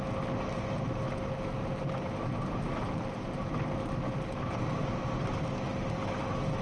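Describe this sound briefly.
Steady road noise in a box truck's cab at highway speed: the engine drones and the tyres hiss on wet pavement, with a constant whine running through it.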